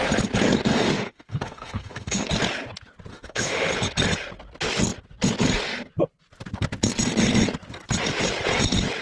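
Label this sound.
jackhammer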